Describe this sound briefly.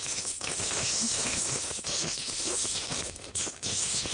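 A man's mouth-made imitation of tempura frying in hot oil.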